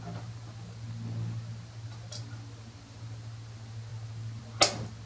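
A faint steady low hum, with two sharp clicks about four and a half seconds in, one faint click before them.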